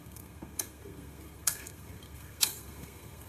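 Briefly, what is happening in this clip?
A spoon stirring silkworms in a pot of boiling salted water as they are blanched: soft sloshing.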